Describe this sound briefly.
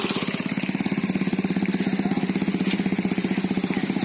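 A Bugis pitu-pitu kite's singing bow (sendaren) humming in the wind high overhead: a loud, steady, low drone with a fast pulsing flutter.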